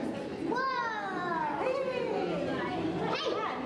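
Children's voices in a crowd, with high-pitched calls that glide down in pitch about a second in and a quick rising call near the end.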